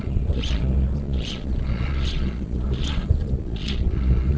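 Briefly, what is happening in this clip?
Wind buffeting the microphone of a camera mounted on a fishing kayak, a steady low rumble.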